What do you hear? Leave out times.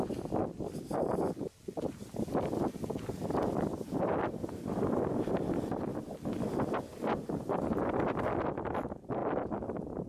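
Strong wind buffeting the camera's microphone in uneven gusts.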